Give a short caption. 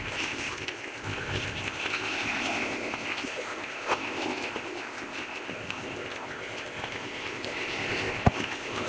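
Small wind-driven lake waves lapping and splashing against a rocky, gravelly shoreline: a steady wash of moving water.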